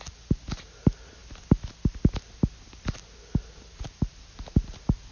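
Stylus tip tapping and clicking on a tablet's glass screen while writing, in short irregular taps a few a second.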